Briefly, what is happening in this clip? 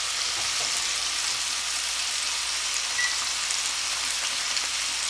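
Thin chicken breasts frying in olive oil in a skillet.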